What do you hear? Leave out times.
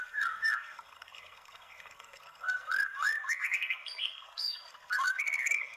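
White-rumped shama (murai batu) singing.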